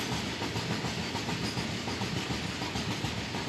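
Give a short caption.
Goods train of loaded open-top freight wagons rolling past: a steady rumble of wheels with clickety-clack over the rail joints.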